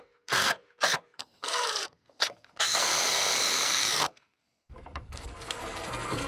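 Cordless drill driving screws into a wooden post. It makes two longer runs of a second or more, with several short bursts of the trigger between them, then stops about four and a half seconds in. After that come quieter clicks and handling noise.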